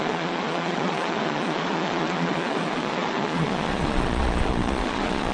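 Shallow river current rushing and rippling over boulders, a steady wash of water noise. About three and a half seconds in, wind buffets the microphone with a brief low rumble.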